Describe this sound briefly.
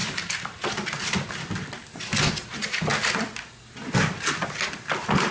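Bluetick–Catahoula cross puppies moving about, making irregular scratching, scuffling and knocking noises.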